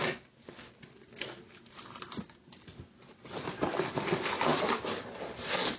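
Packing tape being peeled and torn off a small cardboard box and its flaps pulled open, a run of scratchy tearing and crinkling noises. It gets busier and louder in the second half.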